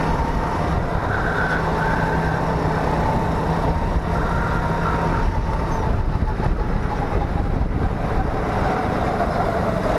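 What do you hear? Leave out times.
Go-kart engine running, heard from the driver's seat on a cool-down lap. Its whine rises and falls slowly with the throttle through the corners.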